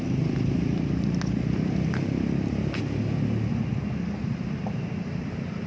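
Steady low rumble of city traffic, with a few faint clicks scattered through it.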